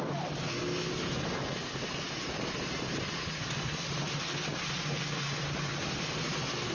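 Tricycle's motorcycle engine running steadily while riding along a road, heard from the sidecar, with wind and road noise.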